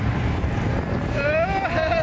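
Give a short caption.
A steel roller coaster car runs along its track, its steady rumble mixed with wind rushing over the phone's microphone. Riders shout and scream several times.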